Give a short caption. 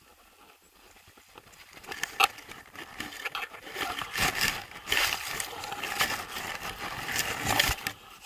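Grass and leaves rustling and scraping against the camera, with many small crackles.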